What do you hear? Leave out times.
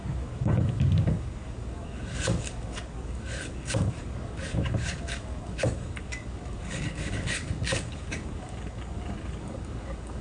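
Knife chopping fresh bamboo shoot on a wooden cutting board: sharp knocks.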